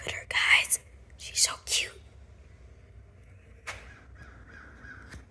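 A person whispering briefly, twice, about a second and one and a half seconds in, over a low steady room hum, with a sharp click about three and a half seconds in.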